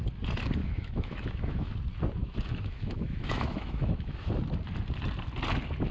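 Wind buffeting an action camera's microphone during a mountain bike descent, with knobby tyres rolling over a dirt trail. Two brief louder hisses come about three and a half and nearly six seconds in.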